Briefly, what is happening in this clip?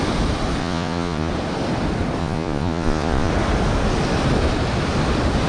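Surf breaking on a beach, with strong wind buffeting the microphone.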